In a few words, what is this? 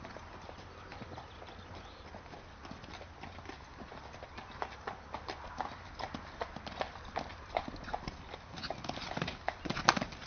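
horse hooves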